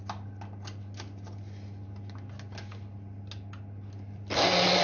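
A few light clicks and taps as the Braun hand blender's motor unit is set on its chopper bowl, then about four and a half seconds in the motor starts and runs loudly, chopping spinach with milk.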